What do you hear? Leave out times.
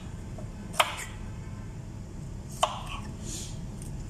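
A knife cutting broccoli florets on a plastic cutting board.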